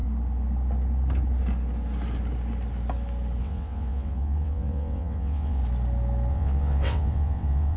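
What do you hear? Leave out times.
Diesel engine of a compact earthmoving machine running steadily.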